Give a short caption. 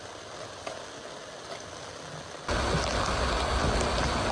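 Steady rain falling.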